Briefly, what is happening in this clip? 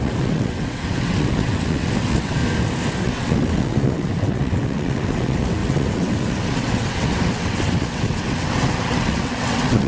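Farm tractor engine running steadily, heard as a dense, even mechanical noise with no breaks.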